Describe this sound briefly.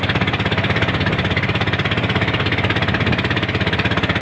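Small wooden fishing boat's engine running steadily under way, a fast, even chatter of firing strokes.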